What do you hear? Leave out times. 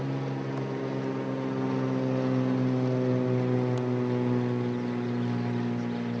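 Cessna 206 single-engine propeller plane flying overhead with a steady engine-and-propeller drone.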